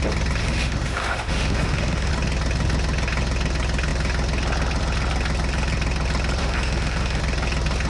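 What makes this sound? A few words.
tractor engine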